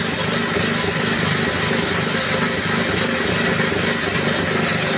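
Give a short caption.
A motor running steadily, with a dense mechanical hum.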